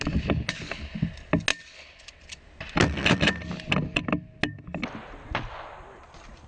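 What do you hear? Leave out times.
Shotgun fire and knocks heard through a camera mounted on the gun's barrel: a run of sharp cracks.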